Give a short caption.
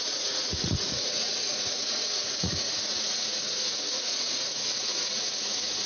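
Garden hose nozzle spraying a hard jet of water onto a gas grill's lid and body: a loud, steady hiss.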